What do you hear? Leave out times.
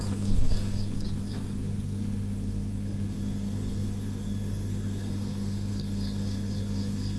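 A steady low hum.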